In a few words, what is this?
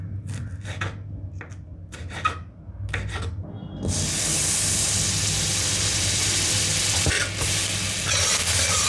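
chopping knife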